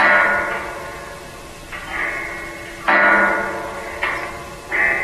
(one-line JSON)
{"date": "2021-10-04 23:30:00", "description": "Grill covered drain...light autumn rain...", "latitude": "37.85", "longitude": "127.75", "altitude": "125", "timezone": "Asia/Seoul"}